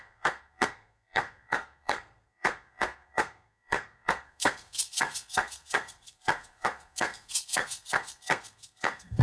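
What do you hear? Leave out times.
Hands clapping a steady rhythm in repeating groups of three.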